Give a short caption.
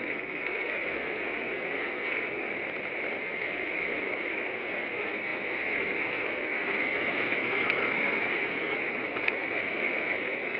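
Steady rushing noise of riding a bicycle: tyres rolling on the road and wind on the microphone.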